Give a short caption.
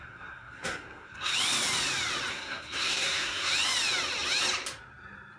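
Corded electric drill.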